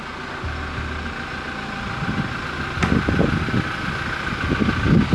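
Toyota Hilux pickup driving slowly up and pulling in to stop, its engine rumble growing louder as it nears, with a sharp click about three seconds in.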